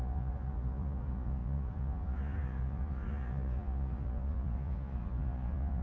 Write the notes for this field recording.
Train are passing by. In the same time a concert is taking place near Floridsdorf bridge.